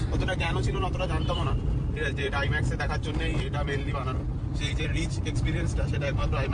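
Steady low rumble of road and engine noise inside a moving car's cabin, with a man's voice talking over it.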